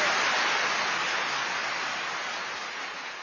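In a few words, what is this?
applause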